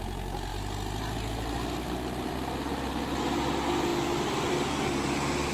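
Sonalika DI-750 III tractor's diesel engine running steadily under load as it hauls a loaded soil trolley, growing louder as it comes closer.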